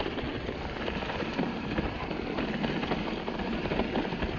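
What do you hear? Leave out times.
Mountain bike descending a steep, loose, rocky trail: tyres crunching over dirt and stones and the bike rattling, with several sharp knocks from hits, and wind on the microphone.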